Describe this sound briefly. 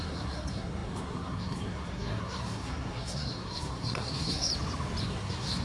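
Birds chirping, short falling chirps again and again, over a steady low background noise.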